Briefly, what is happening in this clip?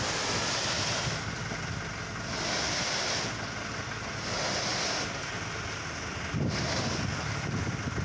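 Toyota Dyna dump truck's diesel engine running as the truck creeps forward with its bed raised, tipping out a sand-and-gravel load.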